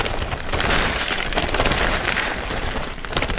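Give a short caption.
Potting mix being poured from its plastic bag into a plastic nursery pot: the bag crinkles while the soil pours and rustles in with many small clicks.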